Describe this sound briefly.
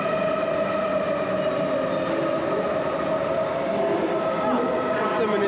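Electric S-Bahn commuter train pulling into an underground station.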